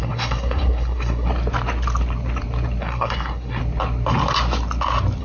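Close-up chewing and eating noises, with plastic forks and spoons clicking and scraping in plastic takeout trays in irregular short ticks, over a steady low hum.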